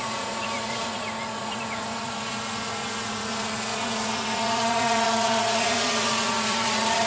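DJI Phantom 2 quadcopter's four motors and propellers buzzing steadily in flight overhead, a whine of several tones together that grows a little louder and shifts slightly in pitch about halfway through.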